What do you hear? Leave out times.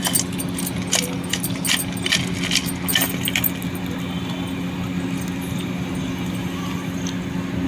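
Chunks of multani mitti (fuller's earth clay) clicking and clinking together as a hand scoops them out of a steel bowl of water.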